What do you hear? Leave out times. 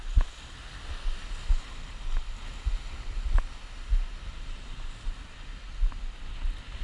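Waves breaking and washing in shallow surf.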